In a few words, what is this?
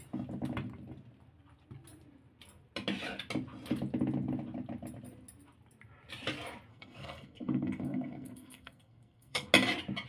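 ladle and pot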